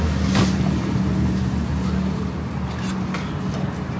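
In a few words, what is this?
vehicle engine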